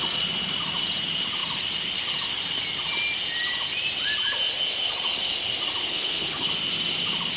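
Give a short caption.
Forest ambience.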